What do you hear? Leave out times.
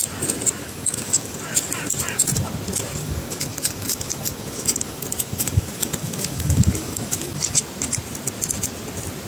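Small, scattered metallic clicks and ticks of a hex key turning in the screws of a metal flashlight mount ring, with hands handling the mount.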